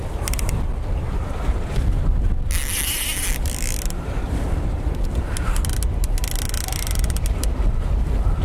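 Strong wind buffeting the microphone in a steady low rumble, with a short stretch of higher mechanical whirring from an Okuma Komodo baitcasting reel about three seconds in as a fish is fought.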